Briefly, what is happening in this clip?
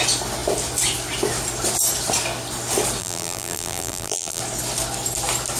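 Scattered light ticks, taps and scrapes.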